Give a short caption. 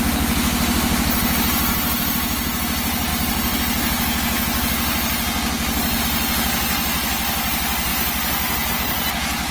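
Large band saw mill running steadily while its blade rips lengthwise through a slab of old teak, giving a constant machine hum with a continuous cutting hiss.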